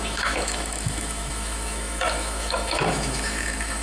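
A few faint, scattered clicks and light taps from hand-soldering a small circuit board on a wooden desk: the board, soldering iron tip and solder wire knocking lightly as the joint is made.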